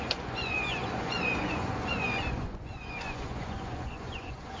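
Wind rumbling on the microphone, with a bird calling over it: short whistled notes sliding downward, repeated a little more than once a second and growing fainter after about three seconds. A single sharp click comes about a third of a second in.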